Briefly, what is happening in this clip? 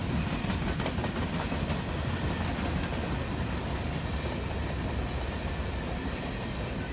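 Covered hopper cars of a freight grain train rolling past close by: a steady low rumble of steel wheels on the rails.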